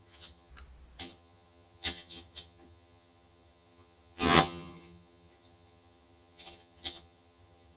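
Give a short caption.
Friden STW10 electric mechanical calculator: scattered clicks of digit keys being set on its full keyboard.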